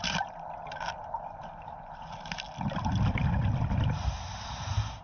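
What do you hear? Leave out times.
Scuba diver breathing through a regulator underwater.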